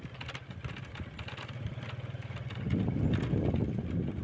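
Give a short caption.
Motor scooter's small engine running steadily with a low hum while it is ridden.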